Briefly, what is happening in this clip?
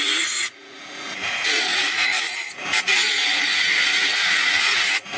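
Rotary tool with an abrasive cut-off disc running and grinding through a copper housing: a harsh cutting hiss over the motor's whine, in several long stretches with short breaks as the disc is eased off the metal.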